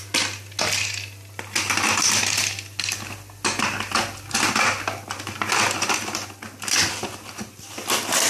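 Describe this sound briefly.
Cardboard toy box and its plastic packaging being handled by a child: irregular crinkling, rustling and clicking of cardboard and plastic.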